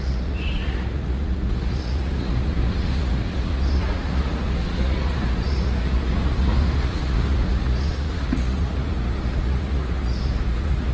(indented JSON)
{
  "title": "龍生公園, Da'an District - Birds and the Park",
  "date": "2015-06-28 18:17:00",
  "description": "In the park, children, Bird calls, Very hot weather",
  "latitude": "25.03",
  "longitude": "121.54",
  "altitude": "19",
  "timezone": "Asia/Taipei"
}